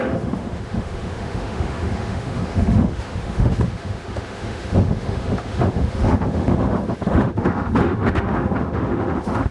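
Wind buffeting the microphone of a handheld camcorder: a loud, uneven low rumble that keeps surging and dropping.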